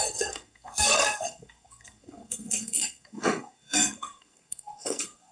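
Metal spoon and fork clinking and scraping against a plate during a meal. There are a few sharp clinks, the loudest about a second in and another near four seconds, with softer scraping in between.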